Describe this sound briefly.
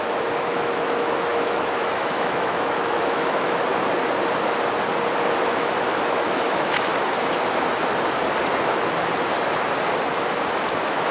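Rushing, churning water of a dam tailrace as the gates are opened wide: a steady noise of turbulent water.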